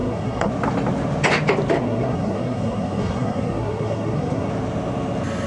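Boat engine running steadily under wind and sea noise, with a few sharp knocks about half a second to two seconds in.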